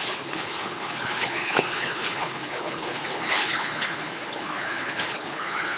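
Baby macaque crying: several short, very high-pitched squeals that fall in pitch, over a steady high whine.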